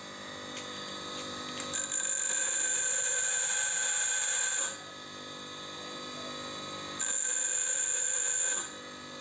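REX bench grinder running with a steady motor hum, while a single-point lathe tool bit is pressed against the spinning wheel twice: a high-pitched grind for about three seconds, then again for about a second and a half. The passes are grinding a chip-breaker groove into the top face of the tool.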